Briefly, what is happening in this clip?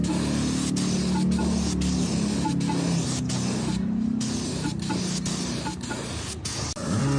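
Air spray gun hissing in short bursts that start and stop many times as paint is sprayed.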